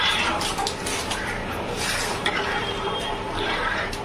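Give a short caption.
Slotted metal ladle stirring thick milk-and-rice phirni in a large metal pot: repeated wet swishes and sloshing, with the ladle now and then clicking and scraping against the pot.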